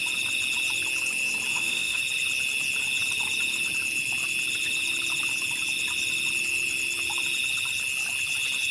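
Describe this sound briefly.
Night insect chorus: crickets trilling in steady, unbroken high tones, with another insect's call pulsing in short repeated bursts above them. A faint trickle of water runs underneath.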